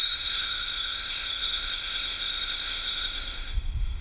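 Altar bells rung in a continuous jingling peal at the elevation of the chalice during the consecration. The ringing cuts off sharply just before the end.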